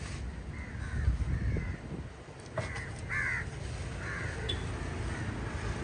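Crows cawing, a series of short caws, over a steady low rumble.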